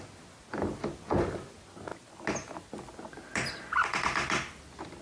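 A homemade PVC sonar transducer pole being fitted into its kayak mount: scattered hollow plastic knocks and clunks, then a quick run of about six sharp clicks about three and a half seconds in.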